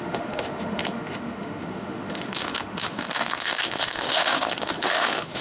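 Foil wrapper of a 2012 Bowman Chrome trading-card pack crinkling and crackling as it is handled and torn open. The crinkling starts about two and a half seconds in and runs for about three seconds.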